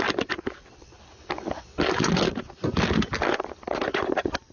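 Handling noise from a handheld phone being moved about: fingers rubbing and knocking near the microphone, heard as several short bursts of crackling and scraping with sharp clicks.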